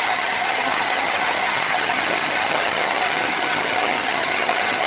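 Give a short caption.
Horizontal band sawmill running steadily, its band blade cutting lengthwise through a large log: an even rushing noise with faint steady whining tones.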